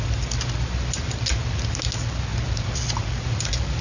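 Irregular light clicks and taps of hard plastic as a water-reservoir brush and a plastic watercolour palette are handled, over a faint steady low hum.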